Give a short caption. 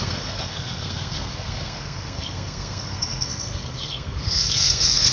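Small birds chirping and fluttering as they fly down to a backyard water trough.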